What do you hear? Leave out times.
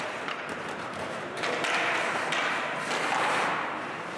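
Ice hockey play in an indoor rink: skate blades scraping the ice and sharp clacks of sticks and puck.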